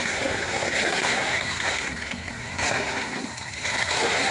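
Splashing and sloshing of shallow, muddy pond water as people wade and drag a fishing net through it, in a string of irregular short splashes.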